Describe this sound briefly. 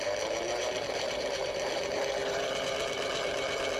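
Winch DC motor turning its chain sprocket under a pulse width modulation speed controller, running in reverse with a steady whine.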